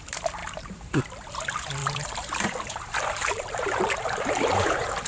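Pond water sloshing and trickling as people wade in it, with a few sharp clicks and knocks.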